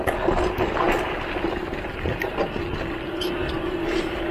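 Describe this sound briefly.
Electric mountain bike's drive motor whining at one steady pitch under pedal assist, over tyre noise on the dirt and gravel trail. Scattered clicks and knocks come from the bike rattling over bumps.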